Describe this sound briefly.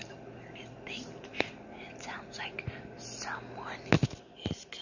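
A woman whispering close to the microphone, with a few sharp clicks and knocks.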